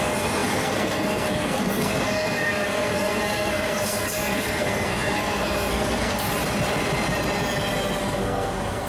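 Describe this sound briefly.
Loaded double-stack intermodal well cars rolling past on steel rails, a steady loud rumble and clatter of wheels. Several high steady wheel-squeal tones ring over it.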